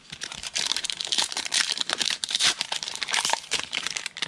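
Wrapper of a pack of football trading cards being torn open and crinkled by hand, a continuous irregular crackling.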